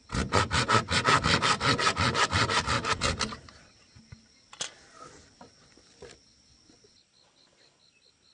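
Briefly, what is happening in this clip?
Toothed hand saw cutting through a green bamboo culm in quick back-and-forth strokes.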